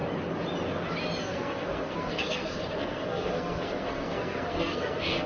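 Birds calling now and then in short curved calls and chirps over a steady background hum.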